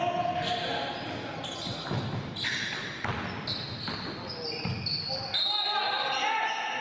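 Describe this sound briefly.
Basketball game on a gym court: the ball bouncing and players' voices echoing in the hall.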